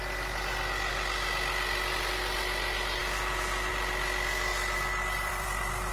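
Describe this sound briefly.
Massey Ferguson 6485 tractor's six-cylinder diesel engine idling steadily, heard from inside the cab as an even low drone with a thin steady whine above it.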